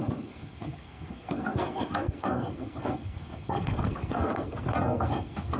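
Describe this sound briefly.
Irregular scrapes, knocks and rustling on a wooden box as a fox moves about on its plywood lid, with a few sharp clicks.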